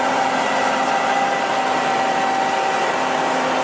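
Tracked swamp vehicle driving across marsh: steady engine and track noise with a constant whine.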